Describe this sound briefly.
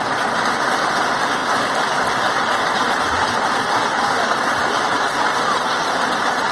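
An audience applauding steadily, many hands clapping without a break.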